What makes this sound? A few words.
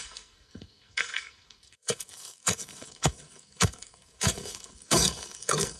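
knocking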